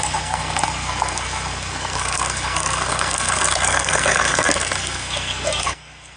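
Water poured in a thin stream from a metal camp pot into coffee in an insulated mug, a steady splashing that grows a little louder as the mug fills. It cuts off suddenly about five and a half seconds in.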